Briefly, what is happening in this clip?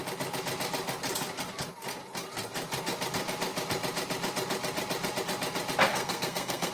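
CNY E900 computerized embroidery machine stitching at a fast, even rate.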